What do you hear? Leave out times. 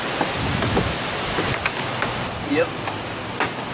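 Scattered small clicks and taps of a Phillips screwdriver and plastic door trim as a screw is taken out from under a car door's pull handle.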